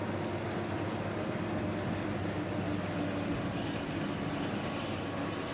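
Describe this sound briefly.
Long-reach demolition excavator's diesel engine and hydraulics running steadily under load while its jaw attachment works at the concrete, a continuous even machine noise.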